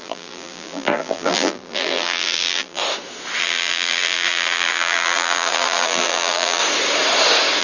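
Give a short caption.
Double-action airbrush spraying with a hiss of compressed air. It breaks off early, and a few short spurts and small handling sounds follow.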